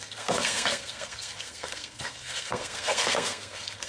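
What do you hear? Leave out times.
Hands dusting a whole bream in flour in a plastic tray: soft rubbing and scraping of fish, flour and plastic over a steady hiss.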